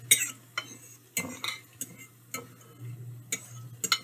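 Metal spoon clinking and scraping against a ceramic bowl while tossing fried plantain chips with spices: about ten sharp, irregular clinks. A faint steady low hum runs underneath.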